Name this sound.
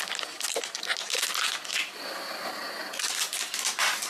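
plastic packet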